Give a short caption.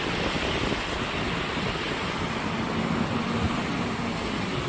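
Steady rushing of wind on the microphone mixed with waves breaking against a seawall and road traffic passing below.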